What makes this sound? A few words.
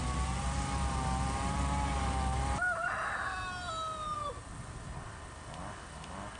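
rooster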